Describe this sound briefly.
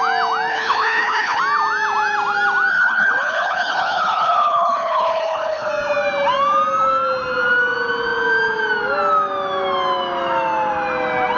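Several emergency-vehicle sirens from passing fire engines and police cars sounding at once, overlapping slow rising-and-falling wails.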